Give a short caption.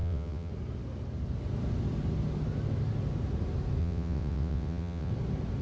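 City bus running, a steady low rumble heard from inside.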